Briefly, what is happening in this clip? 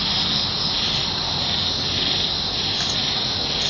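Insects trilling in a steady high chorus.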